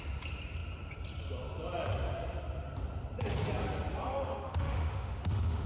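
Basketball bouncing on a hardwood gym floor, three loud bounces in the second half that ring in the hall, with players' voices talking.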